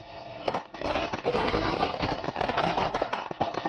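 Firecrackers going off: a fizzing hiss builds for about a second, then a dense, rapid string of sharp cracks and pops.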